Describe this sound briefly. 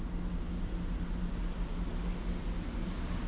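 Steady drone of a ferry under way heard from its open deck, with a constant low hum, mixed with wind on the microphone and the rush of the sea.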